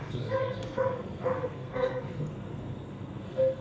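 A dog barking off-screen: four short barks about half a second apart, then a single one near the end.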